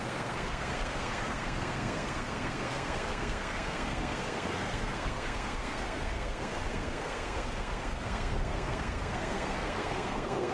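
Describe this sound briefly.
Steady, loud rush of wind and choppy water, with a deep rumble underneath.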